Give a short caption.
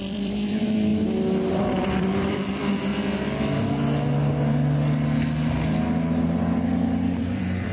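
Historic Formula Junior single-seater racing cars passing in close succession at racing speed. Their engine notes fall and rise again and again as the cars lift off, change gear and accelerate through the corners.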